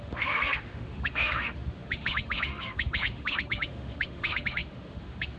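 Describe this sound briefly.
Kali kirak quail (batera) calling.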